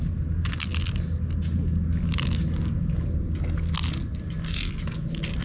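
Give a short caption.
Irregular scratchy clicks and crackles as a cat bats at and bites a fluffy teaser toy on a string, over a steady low hum.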